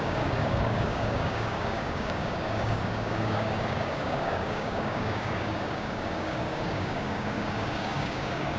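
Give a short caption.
Steady loud rushing noise with a low engine hum underneath.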